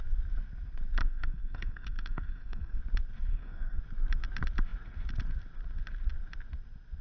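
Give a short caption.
Mountain bike being ridden over bare rock and a dirt trail: a steady low rumble with frequent sharp rattles and clicks from the bike as it goes over bumps.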